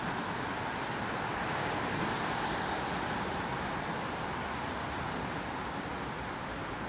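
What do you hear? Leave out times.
Road traffic on a city street: cars driving past with engine and tyre noise.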